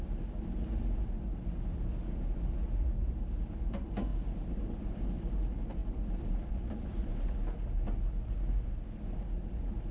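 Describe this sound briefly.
A car driving on wet roads in heavy rain: a steady low rumble of engine and tyre noise, with a few sharp ticks scattered through it.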